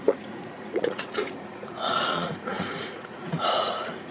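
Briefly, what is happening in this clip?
A person gulping soda from a plastic bottle, with small swallowing clicks.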